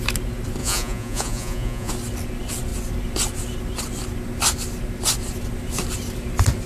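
Cardboard trading cards being flipped one at a time through a handheld stack: faint swishes and ticks about once or twice a second, with two sharper clicks near the end. A steady low hum runs underneath.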